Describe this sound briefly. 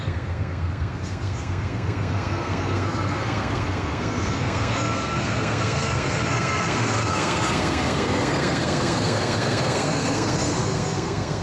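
Airbus A320 jet airliner on final approach, gear down, passing low overhead.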